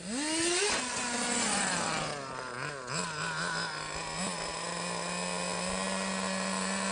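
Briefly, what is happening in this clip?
Small nitro glow engine of a 1:8 Kyosho USA-1 RC monster truck running, idling at a steady high buzz and revving up and back down several times as the truck drives.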